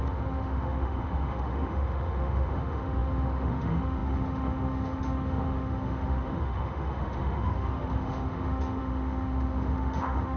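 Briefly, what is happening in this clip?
Running noise heard inside a JR East E721 series AC electric multiple-unit train at speed.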